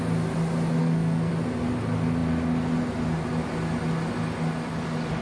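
ScotRail diesel multiple unit's engines running, a steady low drone with a constant hum and no change in pitch.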